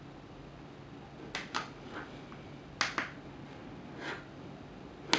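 Small clicks and taps from hands handling an Arduino Uno board, its USB cable and a USB power bank, in small groups of two or three, the sharpest about three seconds in and near the end.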